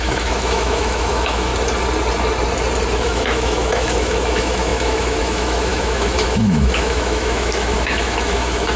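Coated perch fillets deep-frying in hot oil in an electric deep fryer: a steady sizzle with a few faint ticks and pops. A brief low sound comes about two-thirds of the way through.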